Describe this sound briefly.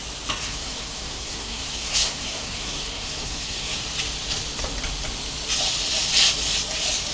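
Butter-and-flour roux sizzling in a non-stick pan while a wire whisk stirs it: a steady hiss with a few sharp clicks of the whisk against the pan.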